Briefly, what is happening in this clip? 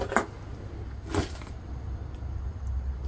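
Footsteps crunching and scraping on a gravel- and debris-strewn cellar floor.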